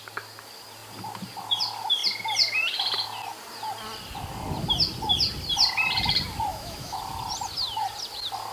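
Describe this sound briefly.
Birds calling: repeated high, quick falling chirps in short phrases over a lower note repeated at an even pace.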